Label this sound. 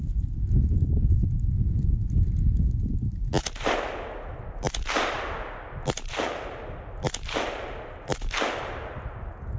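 rifle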